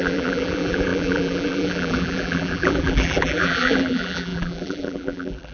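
Outboard motor on a small boat running steadily at high speed. About two seconds in, its note breaks up and wavers up and down as the motor tears loose from the transom and falls off, and the engine sound fades away near the end.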